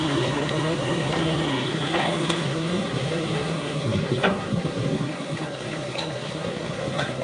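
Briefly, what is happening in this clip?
Yuchai YC15-7 mini excavator's diesel engine running at a steady speed while it digs, with scattered sharp knocks and clanks from the working bucket and arm.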